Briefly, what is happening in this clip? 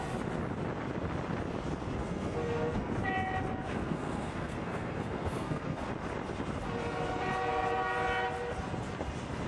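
Loaded freight cars rolling past, wheels clattering and rumbling on the rails, while the locomotive horn sounds from the head end of the train.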